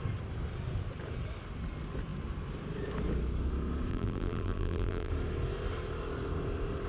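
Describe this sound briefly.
Yamaha NEO scooter engine running under way, its pitch rising and falling with the throttle. Wind rumbles on the microphone and other traffic can be heard.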